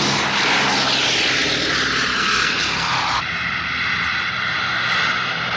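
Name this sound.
aircraft engine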